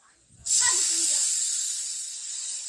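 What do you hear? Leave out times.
Wet masala paste poured into hot oil in a kadai of frying potatoes.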